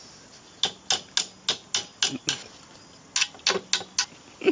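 Sharp metal clicks, a few a second in two runs, from hand tools working on a partly disassembled Honda GX35 engine.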